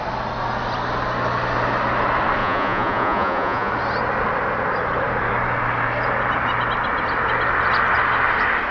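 Steady wash of distant vehicle traffic with a low engine hum that stops about six and a half seconds in, and faint high chirping over it, a quick run of chirps near the end.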